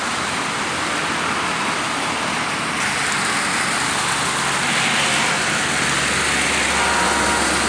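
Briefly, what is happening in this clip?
Three 3/4-inch gunmetal geyser jet fountain nozzles running, their foaming water columns falling back into the pool with a steady rushing splash.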